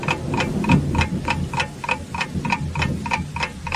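A clock ticking steadily at about three ticks a second, over a low rumble that thins out toward the end.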